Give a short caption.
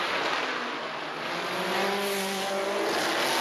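Several IMSA race cars, prototypes and GT cars, accelerating past one after another on a street circuit. Their engines climb in pitch through the gears with quick upshifts.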